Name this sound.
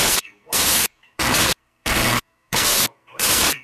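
static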